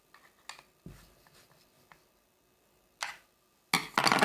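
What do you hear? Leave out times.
Scattered clicks, taps and scrapes of a Gamo Shadow 1000 air rifle and a screwdriver being handled on a wooden table during reassembly.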